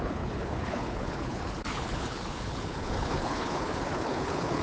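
Sea swell surging and washing over a rock ledge, mixed with wind buffeting the microphone.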